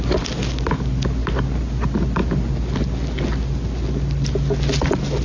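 Scattered faint clicks and taps of a plastic DVD case and disc being handled, with one sharper click about five seconds in, over a low steady hum.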